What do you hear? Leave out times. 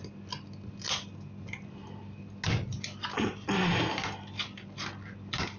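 Irregular sharp clicks and taps of a tin of canned tuna being opened and handled.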